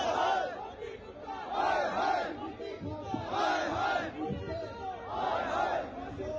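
A crowd of protesters chanting a slogan in unison, many voices shouting together about once every two seconds.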